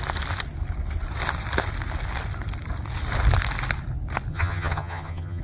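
Footsteps in sneakers crunching and crackling through dry fallen leaves, with sharp little snaps of acorns and twigs underfoot. The crunching comes in uneven bursts with a few brief pauses between steps.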